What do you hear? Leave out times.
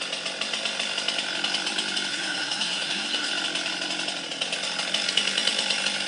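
Two-stroke chainsaw engine running steadily while cutting through overgrown shrubs.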